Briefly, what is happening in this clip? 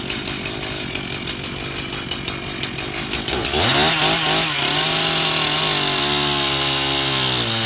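Stihl chainsaw cross-cutting a log.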